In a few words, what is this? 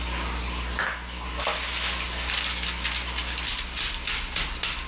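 meat mallet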